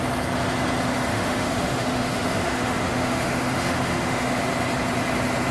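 Steady hum of an idling engine, with a few even, held tones over a constant low rumble.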